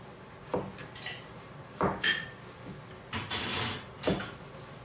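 Kitchen clatter as an avocado is cut on a plastic cutting board: a kitchen knife knocking on the board and utensils clinking. There are several sharp knocks and a short scraping rattle about three and a half seconds in.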